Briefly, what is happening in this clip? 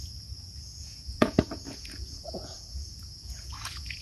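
Steady, high-pitched chirring of insects, with small splashes in shallow muddy water as hands dig for snails in the wet sand.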